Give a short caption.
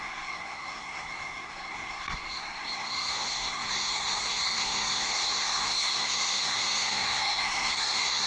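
Riding noise of a bicycle on an off-road trail: a steady rush that swells and fades as the ride goes on.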